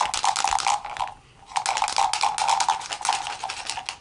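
Letter dice being shaken for a roll: a fast rattle of clicks in two long bouts, broken by a short pause about one and a half seconds in.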